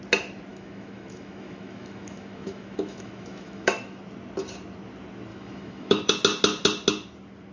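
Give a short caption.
Wooden spoon knocking against a stainless steel cooking pot while sauce is spread over raw chicken: scattered single knocks.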